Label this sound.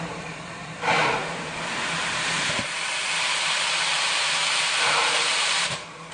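steam locomotive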